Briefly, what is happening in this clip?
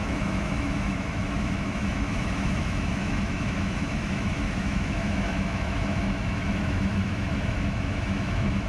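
Honda motorcycle engine running at a steady highway cruise, one even tone with no revving, mixed with wind and road noise as heard from a rider's chest-mounted GoPro.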